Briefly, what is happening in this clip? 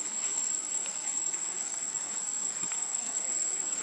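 Insects droning with one steady, unbroken high-pitched tone, over a low, even background murmur.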